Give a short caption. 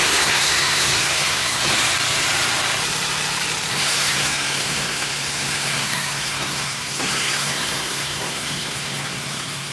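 Diced raw potatoes, still wet from their soaking water, tipped into hot oil in a steel wok.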